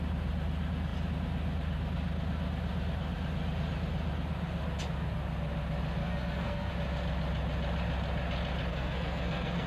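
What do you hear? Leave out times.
EMD SW1200 switcher's V12 EMD 567 diesel engine running at low throttle, growing louder as the locomotive draws near and passes with loaded centerbeam lumber flatcars.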